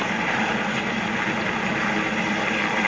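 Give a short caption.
SH-3H Sea King helicopter hovering: steady rotor and turbine noise with a low hum.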